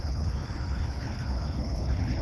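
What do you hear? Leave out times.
Steady, high-pitched chorus of insects chirring, over a low rumble.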